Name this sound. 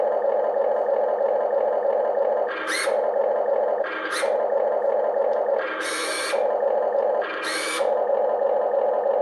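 RC excavator sound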